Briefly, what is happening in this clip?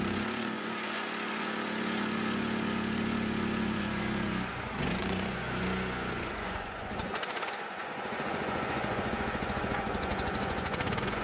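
A mini tractor's small engine running steadily under load as it pulls a loaded trailer through soft dirt.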